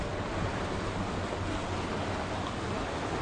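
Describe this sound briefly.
Steady wash of open water and wind noise on the microphone, with a steady low hum underneath.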